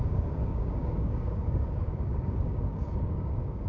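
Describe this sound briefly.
A bus driving along, heard from inside the cabin: a steady low rumble of engine and road noise, with a thin, constant whine running over it.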